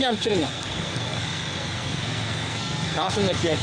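A man's voice in two short bursts, at the very start and again near the end, over a steady background hiss with a low hum beneath it.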